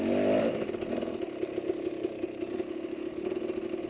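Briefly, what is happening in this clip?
KTM dirt bike engine revving up and falling back in repeated bursts of throttle under load on a rocky climb.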